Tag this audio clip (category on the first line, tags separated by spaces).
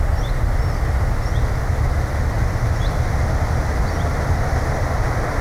Soundscapes > Nature
alice-holt-forest nature raspberry-pi meadow phenological-recording natural-soundscape field-recording soundscape